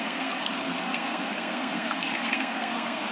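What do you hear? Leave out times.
Plastic spoon pressing and scraping wet blended spinach paste through a plastic strainer, with soft squelching and a few faint scrapes as the juice drips into a steel tumbler below, over a steady background hum.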